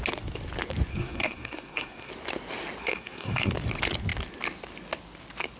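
A person chewing a mouthful of pizza close to a microphone, with many small wet mouth clicks; the heavier chewing comes in two spells, around half a second in and again around three and a half seconds in, then eases off.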